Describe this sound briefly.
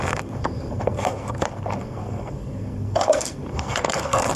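Clear plastic blister packaging crinkling and crackling in irregular bursts as an action figure is worked free and pulled out of its tray.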